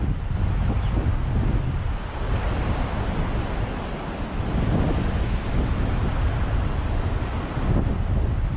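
Strong wind buffeting the microphone as a steady low rumble, over the wash of waves breaking on the shore.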